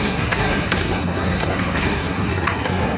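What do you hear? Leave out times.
Spinning reel being wound in while a hooked fish is played, with a few light mechanical clicks over a steady hiss.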